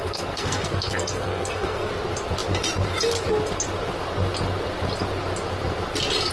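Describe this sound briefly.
Oil heating in a steel kadhai on the stove: scattered faint crackles and ticks over a steady low hum and hiss.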